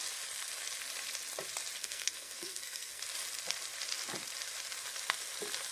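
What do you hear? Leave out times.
Diced pork belly and mushrooms sizzling as they fry in a pan, with a spatula scraping and knocking against the pan now and then as they are stirred.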